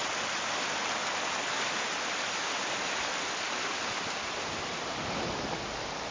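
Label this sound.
creek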